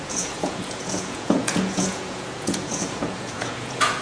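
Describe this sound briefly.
Hands rubbing soy sauce into raw whole chicken legs in a stainless steel bowl: a run of short wet squishes and slaps.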